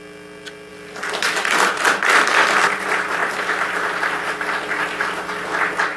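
Audience applauding, starting about a second in and cut off suddenly near the end.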